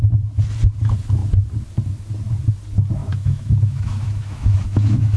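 Handling noise as a camera is moved and set in place: irregular knocks, bumps and rubbing close to the microphone, over a steady low hum.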